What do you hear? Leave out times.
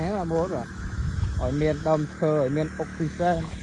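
A man talking in short phrases with pauses, close to the microphone.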